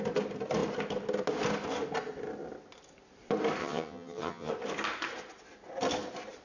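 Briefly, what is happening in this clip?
A clear plastic RC car body being trimmed with scissors and handled: irregular snips, crackles and flexing clicks of the thin plastic sheet, over a faint steady hum.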